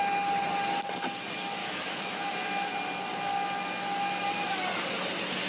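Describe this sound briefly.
Heavy construction machinery, a piling rig drilling for the seawall, running with a steady hum.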